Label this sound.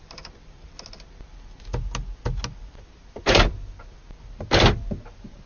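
car controls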